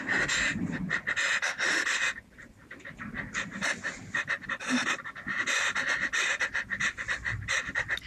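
A person breathing heavily and unevenly close to the microphone, a faint run of breaths in and out.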